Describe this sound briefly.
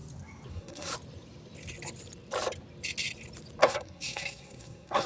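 Dried, broken eggshells being scooped and stirred by hand in a plastic bowl: scattered sharp crunches and clinks of the brittle shell pieces at irregular moments.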